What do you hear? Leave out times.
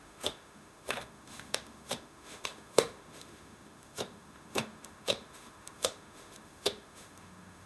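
Soft blue cloud cream slime, a glossy glue slime mixed with instant-snow cloud cream, being pressed and squished by hand. It gives scattered sharp clicks and crackling pops.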